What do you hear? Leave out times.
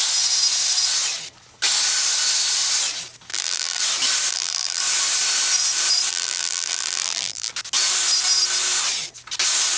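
Plunge router running as it cuts recessed numbers into a wooden board along a template. The whine comes in several stretches that start and stop abruptly.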